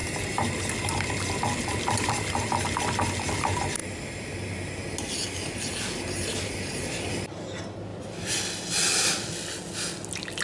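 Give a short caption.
A spoon stirring chocolate into hot milk in a stainless steel saucepan: light, rapid clicks and scrapes of the spoon against the pan, with a couple of sharper knocks.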